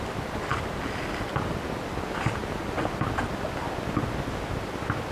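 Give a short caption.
A basketball bouncing on an asphalt street.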